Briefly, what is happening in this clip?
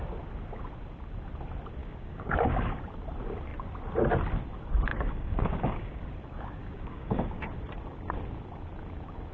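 Small splashes and knocks at the side of a plastic fishing kayak as a small bass is brought alongside and taken by hand. They come as a few irregular splashes and thumps.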